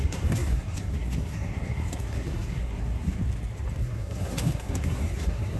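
Wind buffeting the microphone as an uneven low rumble, with scattered light clicks and a faint thin bird call in the middle.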